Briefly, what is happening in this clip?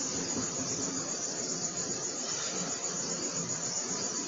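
A cricket trilling steadily in the background, one high, unbroken sound that does not change.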